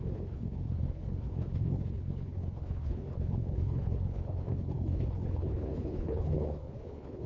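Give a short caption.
Dairy cows lowing.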